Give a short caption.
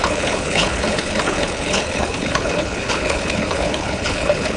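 JM-815 cold automatic strip cutting machine running: a steady motor hum under a continuous run of mechanical clicks as its cutter works through webbing.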